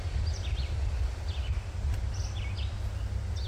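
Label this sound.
songbird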